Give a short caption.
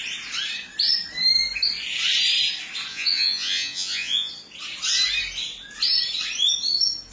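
A room full of canaries and goldfinches chirping and singing all at once, short calls overlapping with longer warbling trills.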